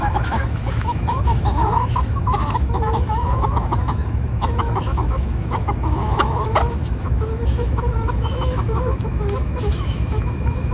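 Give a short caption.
A flock of chickens clucking, many short calls overlapping one another.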